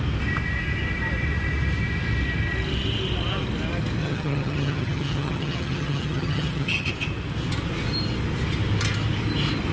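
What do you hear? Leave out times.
Street traffic running steadily with a low rumble and background voices.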